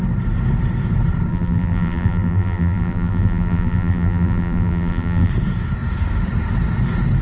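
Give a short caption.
A car driving along a street, heard from an action camera mounted outside on the bonnet: a steady, heavy low rumble of the moving car and air over the microphone.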